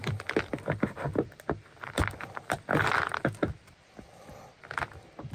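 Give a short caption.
Loose marbles clicking and rattling inside a hollow rooster figurine as it is turned upside down and handled.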